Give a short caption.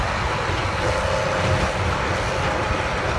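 Case IH and New Holland tractors' diesel engines running steadily under load as they pull New Holland large square balers through corn stalks, with the balers' machinery running.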